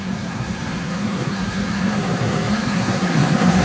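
1999 Ford Mustang idling steadily, a low even engine hum.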